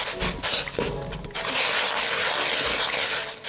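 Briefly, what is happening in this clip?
Metal ladle stirring chicken pieces in boiling water in a stainless steel mixing bowl, scraping along the bowl.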